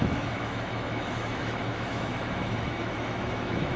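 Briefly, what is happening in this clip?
Steady rumble and rushing noise of a running vehicle engine.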